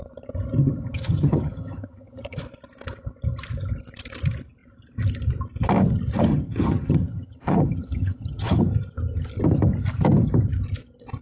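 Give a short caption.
Water splashing and sloshing at the side of a small wooden fishing boat, with irregular knocks and rubbing as fishing line is hauled in and handled on board.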